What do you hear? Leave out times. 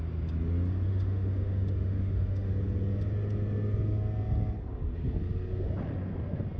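50cc motorbike engine running on the move, speeding up several times with its pitch rising, and holding steady in between.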